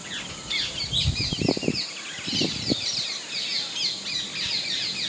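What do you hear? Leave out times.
A flock of birds chirping continuously in a dense chatter of short, high, rapid notes.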